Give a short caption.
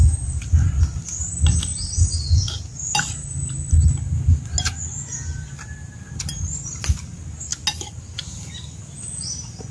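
Spoon and fork clinking now and then against plates and a bowl during a meal, with soft low thumps between the clicks. Faint bird chirps sound in the background.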